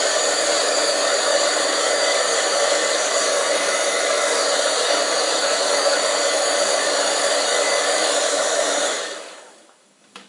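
Craft heat tool running steadily, blowing hot air to dry a freshly watercoloured paper piece. It is switched off near the end and fades out.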